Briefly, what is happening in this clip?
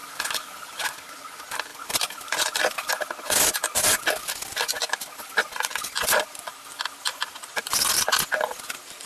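Pallet-wood boards and blocks knocked and set down on a workbench by hand, a run of irregular sharp knocks with light scraping and clinking between them.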